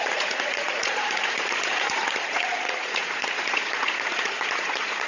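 Audience applauding, a dense steady patter of handclaps.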